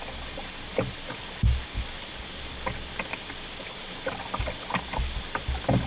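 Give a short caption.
Rapids rushing steadily beside a canoe being poled downstream, with scattered knocks and low thumps from the setting pole and the canoe's hull.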